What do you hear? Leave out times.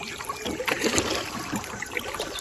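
Kayak paddle strokes dipping and splashing in calm river water, with low knocks now and then.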